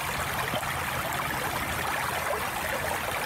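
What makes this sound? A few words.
river rapids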